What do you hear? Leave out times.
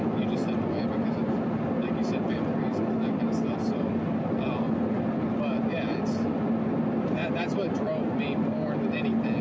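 Steady engine and road drone heard from inside the cabin of a moving car, with a man talking over it.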